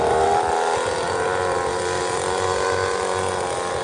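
Scratch-built radio-controlled model airplane's motor running with the propeller spinning: a steady whine that rises briefly in pitch near the start, then holds.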